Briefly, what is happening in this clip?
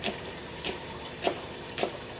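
A knife chopping fresh green herbs on a thick round wooden chopping block.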